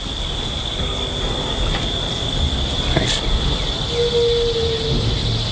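Insects trilling steadily at one high pitch in the background, with a brief faint click about three seconds in.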